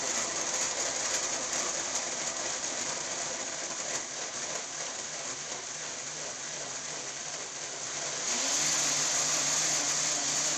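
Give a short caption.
A 20-amp Blendtec blender running a pre-programmed cycle on a smoothie of whole cucumber, apple, chia seeds and water.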